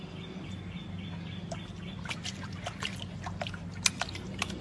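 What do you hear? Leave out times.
Water splashing and dripping in a stone basin as a puppy paws at it: short, irregular splashes over a steady low hum.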